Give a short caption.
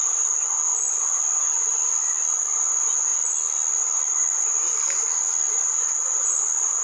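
A continuous, shrill insect drone of forest crickets, held on one steady high-pitched tone over a softer hiss of other insects.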